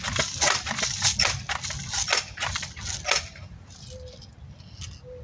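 Crosman M4177 air rifle being handled: a run of irregular sharp clicks and clacks from its plastic and metal parts, ending with a louder snap about three seconds in.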